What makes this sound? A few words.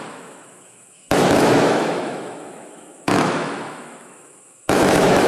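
firework cake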